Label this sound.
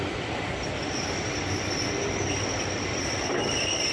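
train wheels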